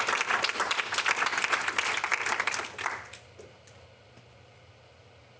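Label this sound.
applause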